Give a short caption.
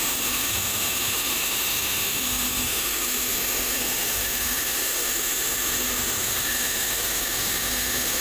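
Homemade 2x72 belt grinder running steadily with no load. The electric motor hums and the sanding belt hisses over the wheels.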